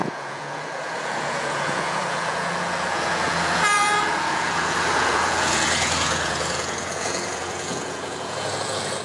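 A lorry's diesel engine and tyres as it passes close by, the engine swelling toward the middle, with a short horn toot about three and a half seconds in.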